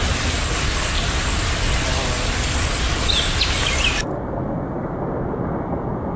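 Steady background hiss from the habitat with a faint, high, steady tone and a few brief chirps. About three and a half seconds in, it turns duller and a little quieter.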